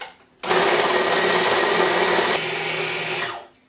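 Food processor motor switched on about half a second in, running steadily while blending a thick filling of apples, dates, walnuts and soaked chia seeds, then cut off just before the end.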